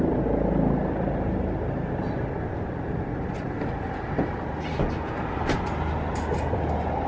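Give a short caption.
Helicopter engine and rotor running steadily, a low hum under a broad hiss that slowly grows quieter.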